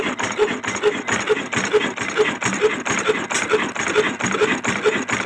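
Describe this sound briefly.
Old stationary 'black engine' (slow-running horizontal diesel with heavy flywheels, built by Mughal & Sons) running steadily.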